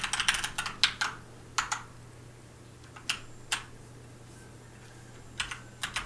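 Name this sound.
keyboard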